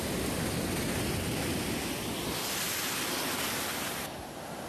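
Sea waves washing onto the beach, with wind buffeting the microphone. A brighter hiss of water comes in near the middle and cuts off suddenly after about four seconds.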